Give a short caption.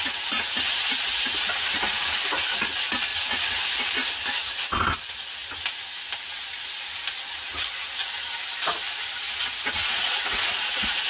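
Diced bell peppers sizzling as they fry in a stainless steel saucepan, with a steady hiss.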